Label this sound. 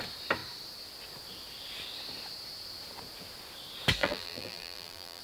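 pole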